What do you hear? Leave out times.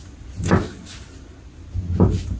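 Kitchen knife slicing through a soft peeled sweet potato, the blade knocking down onto the stone countertop through a paper towel.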